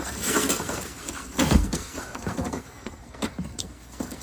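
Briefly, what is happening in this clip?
Footsteps on a boat's carpeted interior stairs and a black plastic garbage bag rustling as it is carried, with scattered knocks and thumps.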